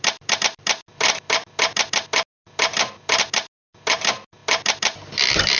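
Manual typewriter typing: a quick run of sharp keystrokes, about four a second with a couple of short pauses. Near the end comes a longer, louder rasp as the carriage shifts.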